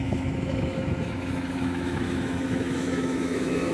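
An engine running with a steady, unchanging drone.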